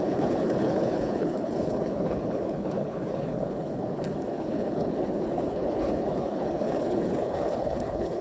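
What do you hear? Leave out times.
Wheels rolling over a rough, gravelly tarmac path: a steady rumble with a few faint clicks.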